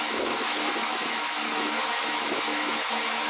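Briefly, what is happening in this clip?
Steady mechanical hum over a constant hiss, like a fan or motor running.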